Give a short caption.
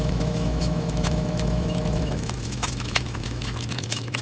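Boiled seafood shells cracked and peeled by hand, with scattered sharp cracks and crinkling.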